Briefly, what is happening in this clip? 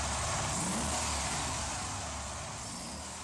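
Motorcycle engine revving, its pitch rising and falling several times.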